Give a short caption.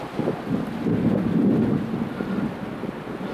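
Wind rumbling on an outdoor microphone.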